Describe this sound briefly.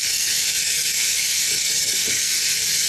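Steady rain on a window.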